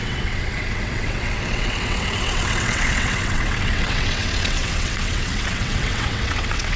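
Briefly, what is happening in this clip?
Outdoor ambience with a steady hiss and crows cawing.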